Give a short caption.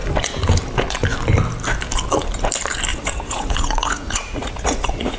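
Close-miked biting and chewing of a sesame-seed-crusted brown cake: many crisp, irregular crunches of the seeded crust between the teeth.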